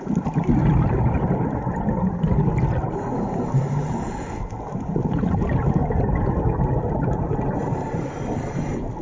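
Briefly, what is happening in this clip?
Scuba diver breathing through a regulator, heard through an underwater camera housing.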